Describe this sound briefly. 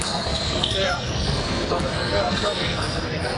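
Basketball game in a gym: a ball bouncing on the hardwood court, sneakers squeaking in many short high chirps, and players' voices, all echoing in the large hall.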